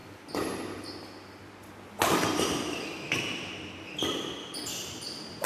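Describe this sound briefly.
Badminton doubles rally.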